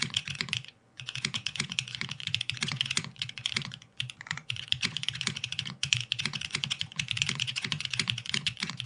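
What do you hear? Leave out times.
Geonworks Frog Mini custom mechanical keyboard being typed on quickly and continuously: lubed DK Iced Latte switches in an aluminium plate under GMK Dualshot keycaps, giving a dense run of keystrokes.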